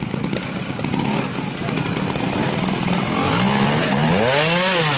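Trials motorcycle engine running at low revs over the rocks. About three seconds in, the throttle is opened: the revs climb sharply to a peak and drop back as the bike is lifted onto a boulder.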